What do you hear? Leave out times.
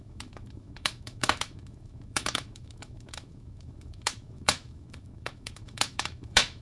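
Wood fire crackling in a fireplace: irregular sharp pops and snaps over a low, steady rumble.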